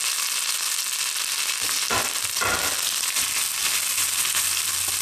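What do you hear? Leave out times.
Chopped onions, green chillies and curry leaves sizzling in hot oil in a non-stick frying pan while being stirred with a wooden spatula.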